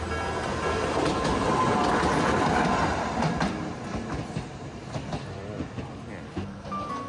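A Tokyo Sakura Tram (Toden Arakawa Line) streetcar running past on its rails, growing to its loudest two to three seconds in and then fading, with a few sharp clacks of the wheels over the rail joints.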